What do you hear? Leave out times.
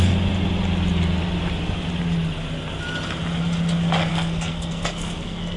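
A motor vehicle's engine running.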